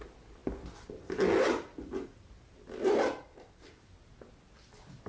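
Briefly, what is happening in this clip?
Handling noise: a zippered soft carry case and a handheld gimbal being zipped, rubbed and moved about, in several short rustling and knocking bursts.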